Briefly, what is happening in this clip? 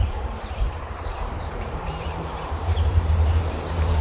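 Outdoor ambience on an open bridge.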